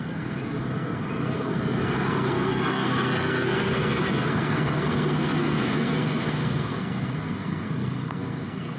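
A motor vehicle passing by: its sound rises over a couple of seconds to a peak in the middle, then fades away.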